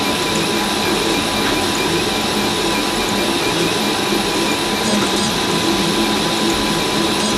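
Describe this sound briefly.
RepRap Huxley 3D printer running a print, its stepper motors whirring steadily as the head lays down layers. A thin steady high tone runs underneath.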